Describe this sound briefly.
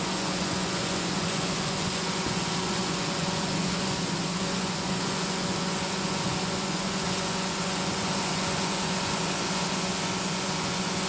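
Bus engine running at a steady cruise, heard from inside the cabin: a steady low drone under a constant hiss of road and wind noise.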